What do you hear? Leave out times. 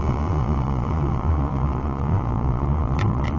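Steady in-cabin road noise of a car driving at motorway speed: a low tyre and engine rumble. Light ticks come and go through it.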